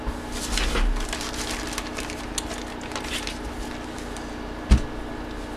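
Plastic packaging rustling and crinkling as bagged items are handled, with a single sharp knock about four and a half seconds in.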